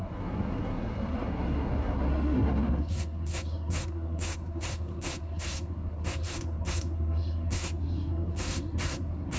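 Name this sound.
spray gun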